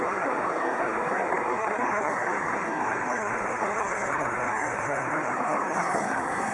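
Steady rushing noise of a ČD class 372 Škoda electric locomotive as it starts off, mixed with wind on the microphone.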